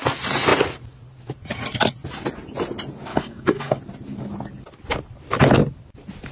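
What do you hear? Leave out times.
A string of short household handling sounds: clicks, knocks and scrapes of objects being moved, separated by quiet gaps.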